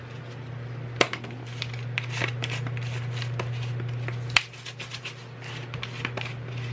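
Seasoning rattling out of a plastic shaker jar in quick shakes, the granules pattering onto a foil pan, with two sharp clicks, one about half a second in and one near the middle. A steady low hum runs underneath.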